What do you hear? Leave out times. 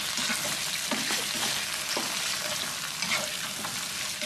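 Raw prawns sizzling in hot oil and sambal belacan paste in a non-stick wok, stirred and turned with a plastic slotted spatula that scrapes the pan now and then. The sizzle eases slowly.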